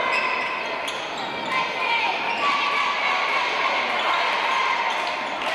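A basketball being dribbled on a hardwood gym floor during live play, with voices in the background.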